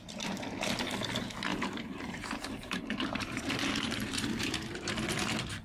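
Small wooden toy train cars rattling and clicking as they are pushed by hand along wooden track. The clatter starts about half a second in and runs on unevenly.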